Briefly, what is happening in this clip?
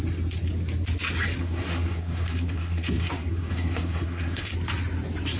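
Gloved fingers raking through the fine roots of a bare-rooted cherry tree: scattered crackles and small snaps of roots and soil.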